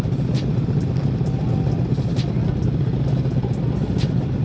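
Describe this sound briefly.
Motorcycle engines idling in a packed crowd of stopped bikes, a steady low drone that holds level throughout.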